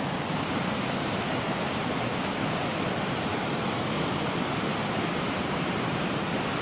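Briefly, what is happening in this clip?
Snowmelt-fed mountain creek rushing over rocks: a loud, steady rush of white water.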